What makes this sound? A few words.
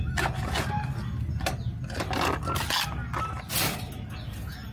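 wire cage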